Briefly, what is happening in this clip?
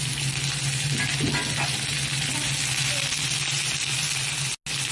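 Sliced onions sizzling in hot oil in a kazan while being stirred with a slotted spoon, with faint scrapes of the spoon against the pot over a steady low hum.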